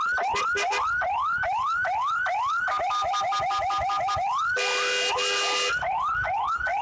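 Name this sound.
ambulance siren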